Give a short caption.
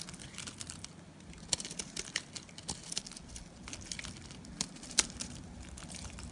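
A utility-knife blade cutting and shaving a bar of dry soap, with irregular crisp crackling and crunching as curls and chunks break off.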